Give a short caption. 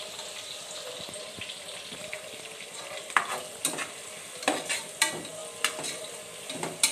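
Sliced onions sizzling in hot oil in a pressure cooker pot, with a ladle scraping and clicking against the metal as they are stirred.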